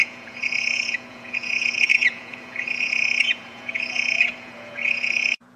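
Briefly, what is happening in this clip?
Owl calls.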